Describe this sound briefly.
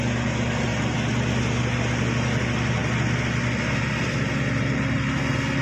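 Crawler bulldozer's diesel engine running steadily with a low, even drone as the dozer tracks forward and pushes soil with its blade, gradually getting a little louder.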